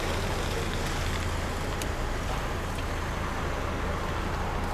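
HGV's diesel engine idling steadily with the truck stopped, heard from inside the cab as a low, even rumble.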